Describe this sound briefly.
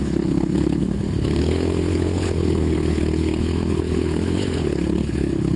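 Dirt bike engine running hard and revving up and down as it climbs loose rocky ground, with scattered knocks and scrapes of rocks under the tyres.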